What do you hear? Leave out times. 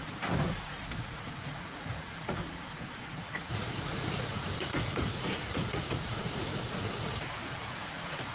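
Split bamboo slats knocking and clattering as they are laid onto a bamboo floor frame and pressed and stepped on.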